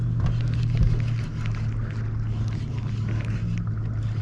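A steady low hum, with scattered faint clicks over it.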